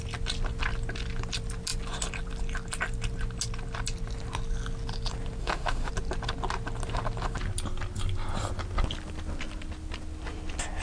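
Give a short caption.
A person biting and chewing crunchy food, with many sharp crunches close to the microphone.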